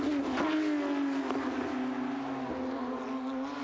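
Porsche 911 GT3 Cup race car's flat-six engine at high revs passing close by. Its note falls in pitch during the first second as the car goes past, then holds fairly steady.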